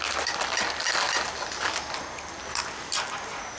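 Irregular light clicks and scrapes, a small handling or movement noise.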